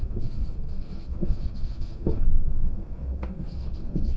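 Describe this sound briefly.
Marker pen squeaking and scratching on a whiteboard as words are written out in short, uneven strokes, over a steady low hum.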